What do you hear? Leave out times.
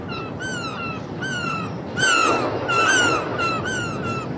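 An animal calling.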